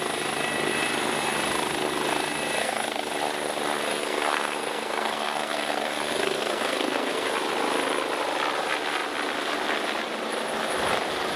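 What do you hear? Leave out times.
A medical helicopter's turbine engines and main rotor running loud and steady, with a fast, even blade beat. A high turbine whine rises slowly in pitch as power comes up for lift-off.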